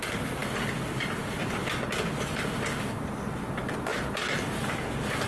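Irregular light plastic clicks and taps from a Sentro knitting machine's needles being handled by hand while yarn is cast on.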